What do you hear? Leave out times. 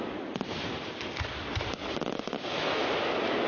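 Aerial firework shells bursting in a pyrotechnic display: many sharp bangs, several in quick runs, over a continuous wash of noise from the bursting and burning stars.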